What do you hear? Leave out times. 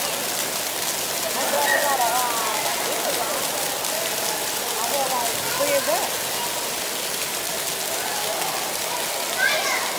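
Water jets of an indoor splash pad spraying down onto a shallow wet floor, a steady hiss of falling water.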